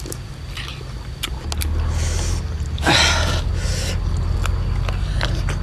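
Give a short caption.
Close-miked eating sounds: a man chewing and smacking his lips on roast duck.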